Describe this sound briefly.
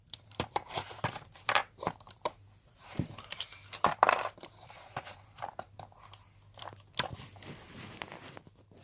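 Close handling noise of e-bike wiring: rustling and small clicks as fingers work wires into a plastic screw terminal block.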